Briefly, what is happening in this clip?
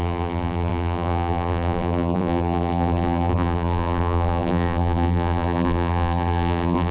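Running noise heard inside a JR East E233-0 series electric commuter train at speed: a steady rumble of wheels on the rails with occasional light clicks.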